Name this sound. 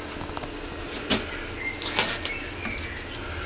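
bird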